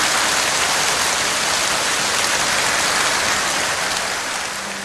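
Steady rain falling on wet pavement: a dense, even hiss of drops splashing into puddles, easing slightly near the end.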